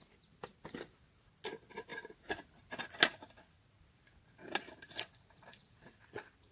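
Fabric mesh stuff sack rustling and crinkling as a small lidded metal cooking pot is worked into it, with light knocks of the pot, the sharpest about three seconds in.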